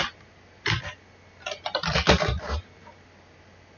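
Computer keyboard typing in short bursts, with a brief pause in the middle. The typing stops about three seconds in.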